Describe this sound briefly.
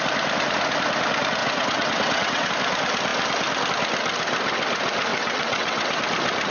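John Deere 60's two-cylinder engine running at idle with its rapid, even popping exhaust beat.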